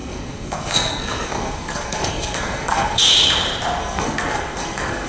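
Table tennis ball clicking back and forth between rackets and the table in a fast doubles rally, with one loud, sharp hit about two-thirds of the way through.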